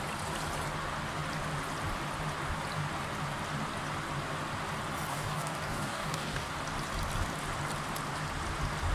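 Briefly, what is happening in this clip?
Potato slices frying in oil in a pot over a wood fire: a steady sizzle with faint crackling.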